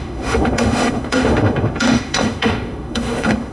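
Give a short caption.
A spatula scraping and knocking against a frying pan while stirring egg scrambled with vegetables.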